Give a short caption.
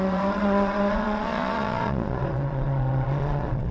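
On-board sound of a VW Gol rally car's engine pulling hard on a muddy dirt stage.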